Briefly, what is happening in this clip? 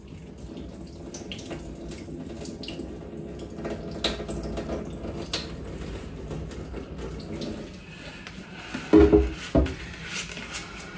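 Water trickling and dripping as excess water is tipped out of a plastic tub of hemp seed soaking in water, into a kitchen sink.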